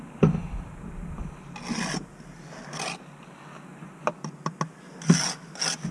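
Steel bricklaying trowel scraping wet mortar on concrete blocks: a few short rasping scrapes, with light knocks and taps between them as blocks are set.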